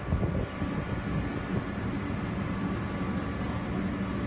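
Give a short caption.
Passenger ferry's engines running with a steady drone, heard on board, with a few higher steady whines above the rumble.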